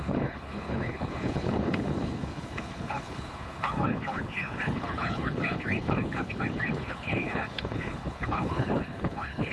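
Norfolk Southern SD60E diesel locomotive moving slowly with a steady low engine rumble. Short high-pitched tones come and go over it through the middle of the stretch.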